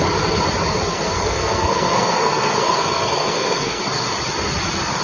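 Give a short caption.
Mirage 2000-5 fighter's single M53-P2 jet engine running at taxi power: a steady high-pitched turbine whine over a broad rushing noise.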